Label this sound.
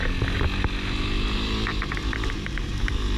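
motorcycle engine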